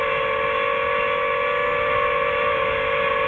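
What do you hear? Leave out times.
Drone's motors and propellers whining steadily while it hovers, several steady pitches that drift slightly.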